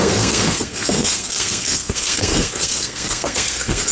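Scattered light taps and rustles from a baby's hands patting and grabbing a boxed plush Elmo toy and its packaging.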